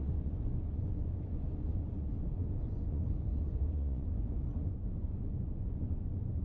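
Steady low rumble of a car driving at highway speed, heard from inside the cabin: engine and tyre noise with no sudden events.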